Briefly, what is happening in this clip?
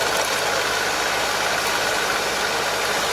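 Kubota KL270 tractor's diesel engine running steadily under load while it drives a Kobashi levee-plastering machine that shapes the paddy-field levee.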